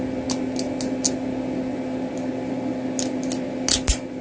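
Light metallic clicking from a brass cutaway pin-tumbler lock cylinder with spool pins as it is handled, with two louder clicks in quick succession near the end as a key is pushed into the keyway.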